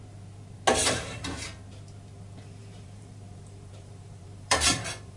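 A sauce spoon scraping and knocking against a frying pan as sauce is spooned onto a plate of swordfish: one short clatter about half a second in, then two more close together near the end.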